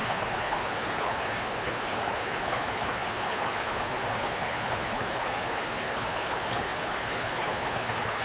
This is one of the coldest places of Foia, a place called Barranco do Preto. Here, we can hear a small brook reverberating in the valley.
This is one of the first field recordings of my girlfriend.
She used the ZOOM H6 as a recorder and the MS mic of it. She also used the shotgun mic - The T.Bone EM9900.
My girlfriend used the shotgun for details and the ZOOM H6 mic for the ambient.
This sound is the composition of the two recorded tracks.
Hope you like it.
26 December 2014, ~18:00